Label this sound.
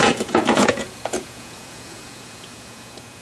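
food processor lid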